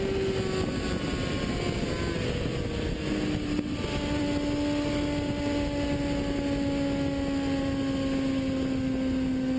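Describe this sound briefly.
Sport motorcycle engine heard from on board at speed, over heavy wind rush.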